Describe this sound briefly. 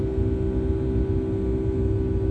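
Cabin noise inside a Boeing 757-300 climbing after takeoff: the engines' steady drone, a strong even hum over a low rumble, unchanging throughout.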